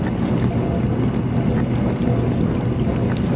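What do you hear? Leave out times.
GE dishwasher running mid-cycle.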